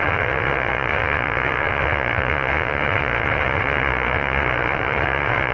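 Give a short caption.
Steady static hiss from an Icom R30 receiver in lower-sideband mode on 27.385 MHz, with a low steady hum underneath. It is the band noise of an idle CB sideband channel with no station transmitting.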